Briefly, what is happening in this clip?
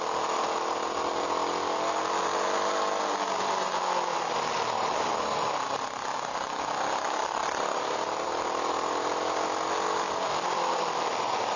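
Motorcycle engine running under way on a winding climb, its revs rising and dropping again and again through gear changes and bends, over a steady rushing noise at the mirror-mounted microphone.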